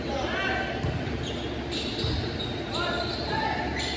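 Volleyball rally in a large gym hall: the ball is struck sharply about a second in and again a little after two seconds. Sneaker squeaks on the hardwood floor and players' voices carry through the hall.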